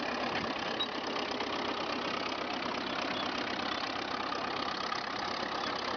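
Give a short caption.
Vintage crawler tractor's engine running steadily under load as it pulls a plough.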